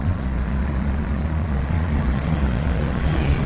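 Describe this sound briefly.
Steady rumble of road traffic with wind buffeting the microphone.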